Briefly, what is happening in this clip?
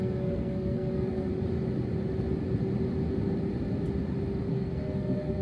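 Airliner cabin during taxi: the jet engines run at idle under a steady low rumble.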